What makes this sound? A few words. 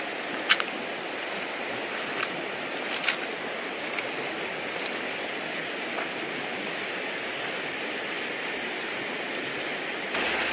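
river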